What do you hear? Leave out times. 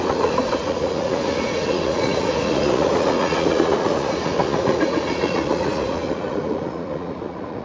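Freight train's covered hoppers and tank cars rolling past close by, wheels clattering steadily over the rail joints.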